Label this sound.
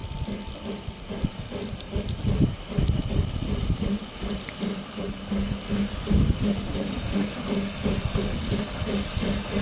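steam locomotive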